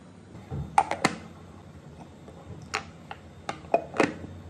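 Several short, sharp clicks and knocks in small clusters as a stainless steel mixer-grinder jar is handled, with its lid set on near the end.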